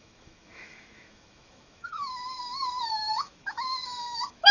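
Small dog whining in long, wavering, high-pitched notes, 'talking' on cue in answer to its owner. After a quiet start come one drawn-out whine, then a shorter one, then a louder third starting near the end.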